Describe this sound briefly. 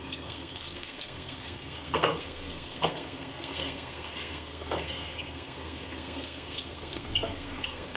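Sliced onions sizzling steadily in hot oil in a nonstick wok.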